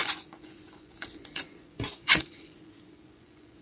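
Trading card being slid into a rigid plastic top loader by hand: a few short plastic scrapes and rustles.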